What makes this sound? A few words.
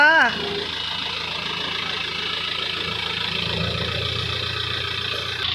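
backhoe loader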